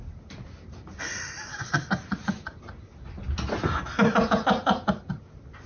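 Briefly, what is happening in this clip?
A person laughing.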